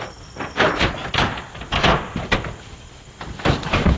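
A run of about seven sharp, irregular knocks and thumps from crew work on a building's ribbed metal siding and porch roof, as a siding sheet is pushed into place and a worker climbs onto the roof.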